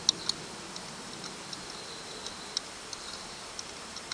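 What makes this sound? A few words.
grease gun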